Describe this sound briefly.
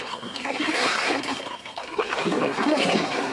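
Canoe paddle strokes.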